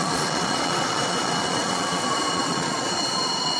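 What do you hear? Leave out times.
R42 subway car rolling slowly into a platform and stopping, wheels and brakes rumbling with faint squeals that waver up and down over steady high tones.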